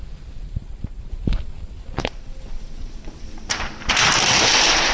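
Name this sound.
paper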